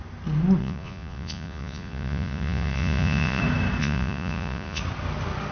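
A man eating a crisp fried snack, with a few sharp chewing clicks and a short hummed 'mm' about half a second in. A low rumble swells over the middle and fades out again.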